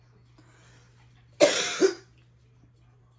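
A woman with laryngitis coughs twice in quick succession about one and a half seconds in, trying to clear phlegm from her throat.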